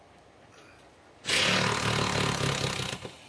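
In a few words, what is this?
power tool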